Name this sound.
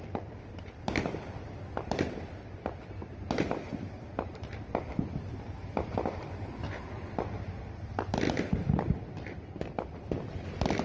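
fireworks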